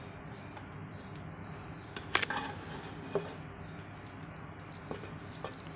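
Spoon fluffing cooked biryani rice in a pot: faint soft rustling, with a few light knocks of the spoon against the pot, the clearest about two and a half seconds in.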